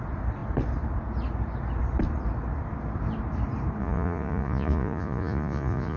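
Three sharp clicks, about a half, two, and four and a half seconds in, over a steady low rumble.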